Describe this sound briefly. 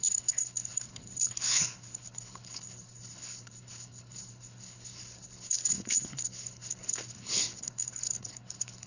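Australian cattle dog play-fighting with a person's hand: dog sounds amid many quick clicks and scuffles.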